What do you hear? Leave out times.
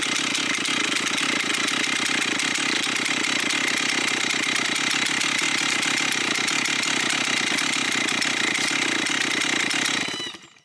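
Stihl 088 Magnum 120cc two-stroke chainsaw running at high revs while cutting through a large log, its engine pitch wavering under load.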